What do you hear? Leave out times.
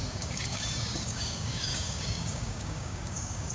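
Outdoor ambience: a steady low rumble, with scattered faint high chirps and a few short sharp clicks.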